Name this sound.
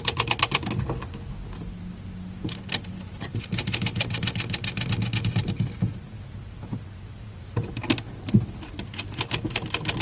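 nut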